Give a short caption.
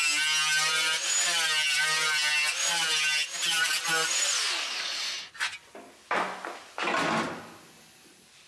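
Small rotary grinder with an abrasive disc running on the sill flange, its whine wavering as it loads.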